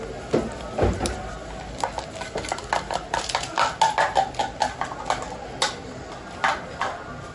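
Light clicks and knocks of a metal ladle against the sides of an aluminium cooking pot as spice is added and stirred into a stew, with a quick cluster of sharper clicks about three and a half seconds in.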